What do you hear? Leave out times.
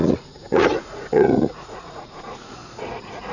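Cane Corso barking at a decoy holding a bite sleeve.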